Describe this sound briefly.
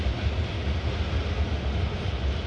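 Freight train cars rolling past: a steady rumble and clatter of steel wheels on the rails.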